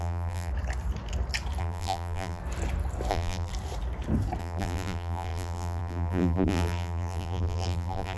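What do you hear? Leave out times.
An American bulldog chewing and gnawing raw meat on the bone. Short wet crunches and clicks come irregularly.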